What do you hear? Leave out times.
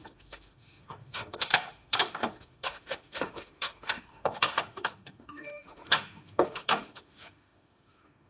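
Socket ratchet clicking and steel tools clinking while subframe bolts are worked loose under a car.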